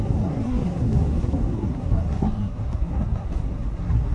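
Motorcycle engine running steadily while riding along at an even speed, heard on board the bike with wind rushing over the microphone.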